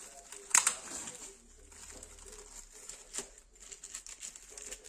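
Plastic protective film crinkling and tearing as it is peeled off a black finned heatsink, with sharp rustles about a second in and again past the three-second mark.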